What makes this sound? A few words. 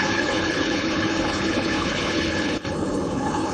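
jet engine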